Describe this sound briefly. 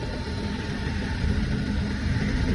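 Backhoe loader's diesel engine running steadily while the backhoe arm digs.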